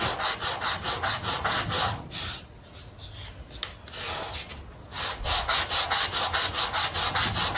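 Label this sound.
sanding block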